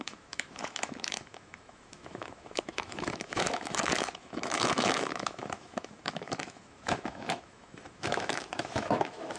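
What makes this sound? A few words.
plastic bag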